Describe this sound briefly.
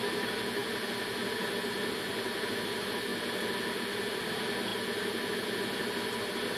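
A steady hiss with a faint high hum running through it, cutting in and out abruptly.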